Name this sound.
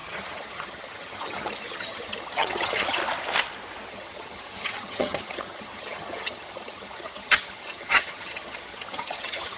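chopping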